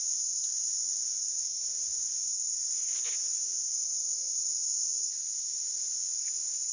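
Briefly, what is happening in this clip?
Steady high-pitched insect chorus.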